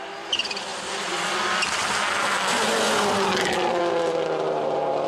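Subaru Impreza WRC rally car's turbocharged flat-four engine at full effort as it rounds a tarmac bend and accelerates away, its pitch rising steadily as it pulls through the gears. There is a brief high squeal about half a second in and a few sharp cracks later on.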